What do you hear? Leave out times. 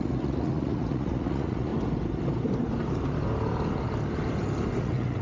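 A vehicle travelling along a road: a steady low drone of engine and tyre noise.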